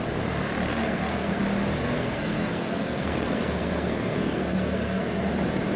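Quarter midget race cars' small engines running steadily as the cars lap a dirt oval, an even, continuous drone.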